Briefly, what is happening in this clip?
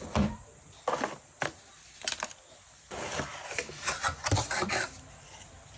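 Handling of a cardboard box of gouache paint jars, paper and a sketchbook.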